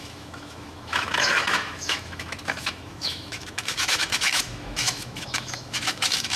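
Small metal tools and parts clinking and clattering as they are picked up and handled, in quick uneven runs of sharp clicks starting about a second in.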